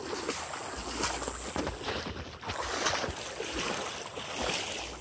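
Water sloshing and splashing in uneven swishes as someone wades through floodwater.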